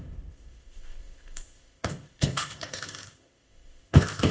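Small objects, steel embroidery scissors and a small tin, dropped onto linen stretched drum-tight on a cross-stitch frame, landing in quick clusters of sharp taps and clicks, one about two seconds in and another near the end.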